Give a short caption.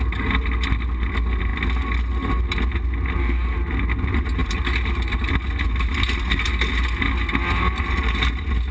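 Rally car engine running hard at speed, revs rising and falling, heard from inside the cabin with a heavy low rumble of road and tyre noise.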